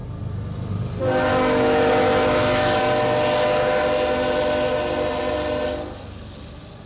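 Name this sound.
train horn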